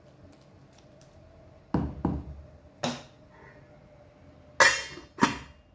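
A wooden spatula knocks three times against a stainless steel pot, then a glass lid clinks twice as it is set onto the pot, over a faint steady hum.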